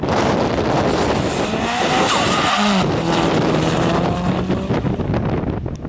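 Subaru Impreza STI Spec C's turbocharged flat-four engine working hard as the car accelerates past on a sprint track. There is a brief break in the engine note about two and a half seconds in, a gear change, before it pulls on at a steady pitch. Wind buffets the microphone throughout.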